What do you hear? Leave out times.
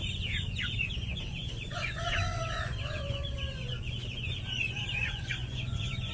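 Many young chicks peeping continuously in quick high chirps.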